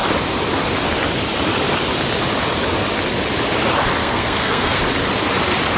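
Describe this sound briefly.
Creek water rushing steadily over a shallow rocky riffle, an even rush of water.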